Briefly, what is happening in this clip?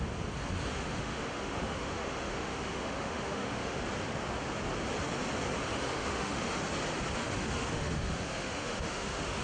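Heavy sea surf breaking on a rocky shore and breakwater: a continuous wash of crashing waves, with wind rumbling on the microphone.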